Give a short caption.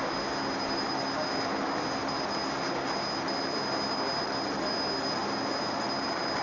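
CO2 laser marking machine running while it engraves text into a wood sheet.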